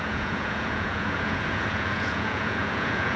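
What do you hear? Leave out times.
GE diesel-electric locomotives on the head end of a loaded coal train running toward the listener, a steady low engine hum under a wide rushing noise that grows gradually louder as they approach.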